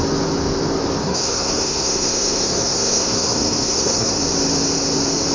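Steady high hiss that gets noticeably louder about a second in and drops back abruptly near the end, over a faint low hum.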